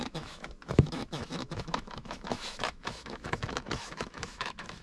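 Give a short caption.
Plastic side trim at the base of a BMW X5 F15's front seat creaking and crackling as a hand presses and works it: a dense run of irregular clicks.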